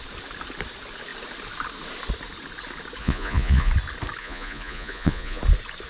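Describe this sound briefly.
A mountain stream flowing steadily, with a few dull low thumps scattered through.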